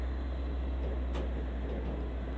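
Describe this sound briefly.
Diesel locomotive engine running with a steady low drone as it hauls a freight train of sliding-wall boxcars.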